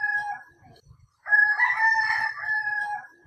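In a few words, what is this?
rooster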